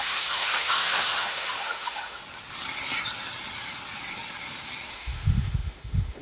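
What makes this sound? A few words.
water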